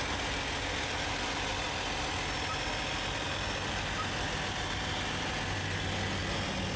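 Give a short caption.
Peterbilt semi truck's diesel engine idling steadily, a low hum under a steady hiss.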